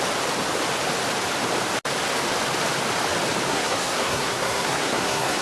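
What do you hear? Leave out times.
Water falling underground at a rapid rate, a steady unbroken rushing.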